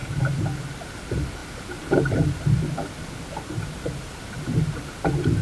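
Water lapping and slapping against the hull of a small boat lying still on calm water: irregular soft knocks and splashes, sometimes several close together.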